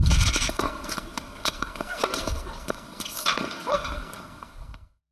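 Tennis rally on a hard court: sharp racket-on-ball hits come about every second and a half, with shuffling footsteps between them and a low rumble in the first half-second. The sound cuts out abruptly to silence about five seconds in.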